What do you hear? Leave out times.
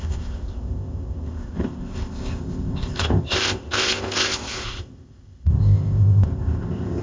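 A socket ratchet on a long extension clicks in short runs as it loosens the driveshaft bolts at the rear-axle pinion flange, with a low rumble of handling noise between the runs.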